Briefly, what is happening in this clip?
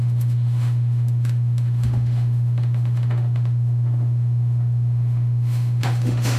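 A steady low hum throughout, under scattered scratching and rustling as a dog paws and noses at a towel beneath a low wooden shelf.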